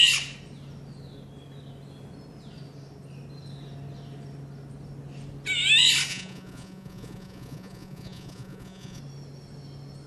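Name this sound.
golden oriole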